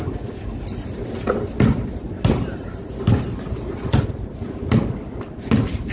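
Basketball bouncing on a concrete court: a run of sharp bounces, a little under one a second, somewhat uneven.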